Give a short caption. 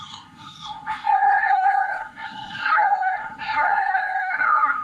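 Pembroke Welsh corgi puppy crying.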